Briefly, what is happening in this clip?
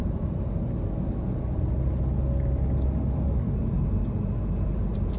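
A car being driven, with a steady low rumble of engine and road noise.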